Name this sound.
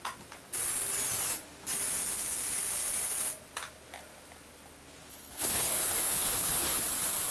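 toy motor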